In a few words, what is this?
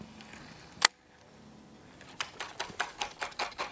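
fishing reel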